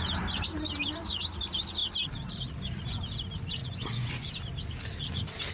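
A brood of day-old Freedom Ranger meat chicks peeping: many quick, high chirps overlapping without pause, fading out about three seconds in.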